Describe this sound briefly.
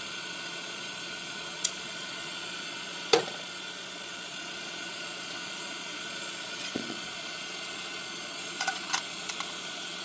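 Hot air rework station's blower fan whirring steadily with a hum.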